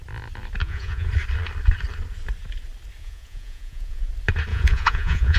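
Skis hissing and scraping over packed snow, with wind rumbling on the camera's microphone; a louder stretch of edge scraping and clicks comes near the end.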